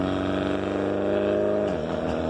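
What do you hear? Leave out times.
A car accelerating hard through the gears: the engine note climbs steadily.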